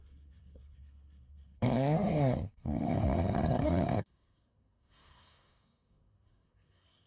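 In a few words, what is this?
snoring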